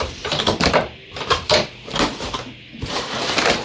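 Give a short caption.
Cardboard box being opened and handled by hand: the flaps scrape and bend, and the plastic air-bubble packing inside crinkles, in an irregular run of crackles and rustles.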